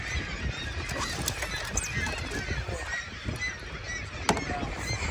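Birds calling over and over in short cries over a steady low rush of wind and water, with one sharp click about four and a half seconds in.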